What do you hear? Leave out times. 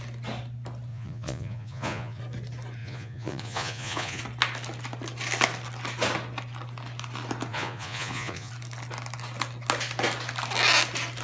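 Cardboard-and-plastic toy blister pack being pried and torn open by hand: irregular crinkling of plastic and tearing of cardboard.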